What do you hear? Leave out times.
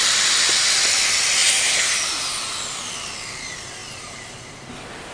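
Small power tool trimming the edge of a wooden door. It runs steadily with a high hiss.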